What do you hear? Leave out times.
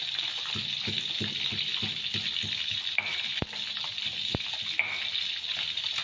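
Oil sizzling steadily as food fries in a pan, with a few light knocks at irregular intervals over the hiss.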